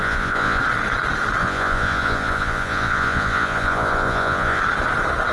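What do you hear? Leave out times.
Bicycle tyres rolling over packed, rutted snow: a steady hiss with fine crackle and a low rumble from the bike's shaking.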